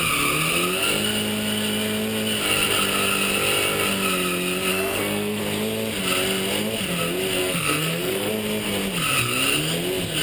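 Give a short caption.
Drift car's engine revving up and down over and over under throttle, with the tyres squealing in long stretches as the car slides sideways through the corners, heard from inside the cabin.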